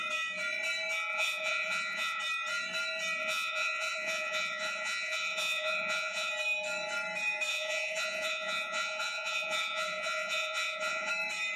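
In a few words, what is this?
temple bell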